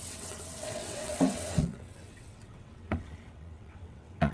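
A kitchen tap runs with an even hiss and is shut off sharply about two seconds in. A few knocks sound along the way, the loudest about one and a half seconds in, and more come near the end as the wooden cutting board is lifted and handled.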